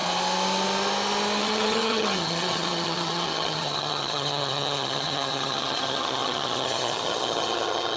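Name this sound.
motorcycle engine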